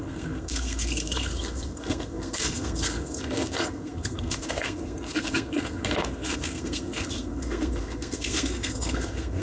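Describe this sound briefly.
Close-up biting and chewing of soft, snowy freezer-frost ice: irregular crisp crunches throughout.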